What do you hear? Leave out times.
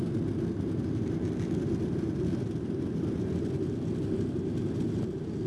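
Steady low roar of a Boeing jet airliner's engines and rushing air, heard from inside the passenger cabin as the aircraft climbs after takeoff.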